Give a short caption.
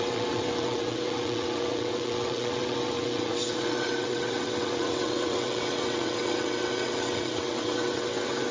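KMG-style belt grinder with a Leeson electric motor running steadily while a CPM 3V steel cleaver is ground against the belt: an even hum with a hiss of abrasive on steel.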